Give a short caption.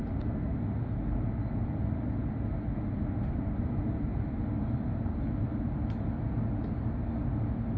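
Steady running noise inside the passenger cabin of a Norwegian Class 75 (Stadler FLIRT) electric multiple unit under way: a deep, even rumble of wheels on rail.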